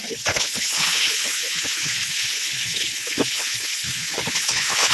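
Chopped vegetables sizzling steadily in hot oil in a steel wok, with scattered clinks and scrapes of a metal lid and spoon.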